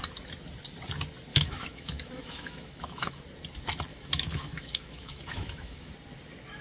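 Hands squeezing and kneading raw boneless chicken thighs in a bowl of liquid seasoning marinade: wet squelching with irregular sticky clicks and soft thumps.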